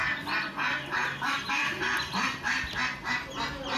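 A brood of ducklings peeping, heard through a laptop's speakers: a steady string of short, high calls, about three or four a second.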